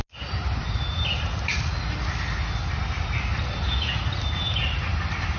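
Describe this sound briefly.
A few faint, short falling bird chirps over a steady low rumble.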